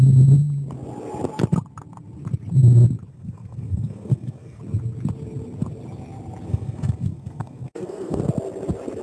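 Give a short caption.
Muffled underwater sound from a camera held under the water in a swimming pool: scattered knocks and gurgles.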